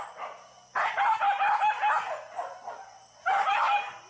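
Hunting dogs barking and yelping in quick, loud runs, in three bouts with short lulls between.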